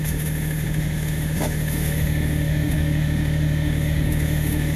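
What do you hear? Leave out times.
An engine idling, a constant low hum that never changes, with a few brief sharp sounds over it.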